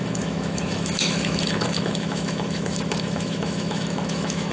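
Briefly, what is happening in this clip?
Spatula stirring thick chocolate cake batter in a plastic mixing bowl: soft, wet scraping with a few sharper knocks of the spatula against the bowl.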